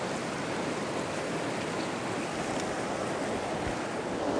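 A small stream running, a steady even rush of water that grows a little louder near the end.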